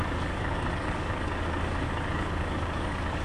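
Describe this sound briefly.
Heavy truck running with a steady low drone.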